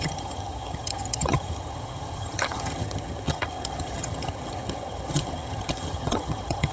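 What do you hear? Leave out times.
Scattered light clicks and knocks of small metal and plastic parts as the capstan flywheel and tape mechanism of a cassette deck are handled by hand, about eight in all at irregular intervals.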